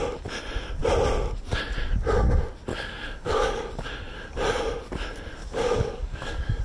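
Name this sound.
breathing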